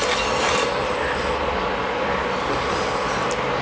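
A spatula stirring and scraping oil in a non-stick pan on an induction cooktop, strongest in about the first second, then a steady low hum and hiss from the pan and hob.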